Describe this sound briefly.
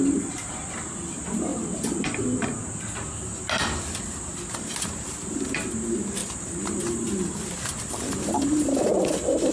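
English Trumpeter pigeons cooing in low, rolling bouts that come and go, with a few sharp clicks in between.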